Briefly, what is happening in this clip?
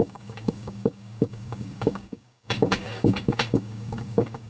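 Dry-erase marker writing on a whiteboard.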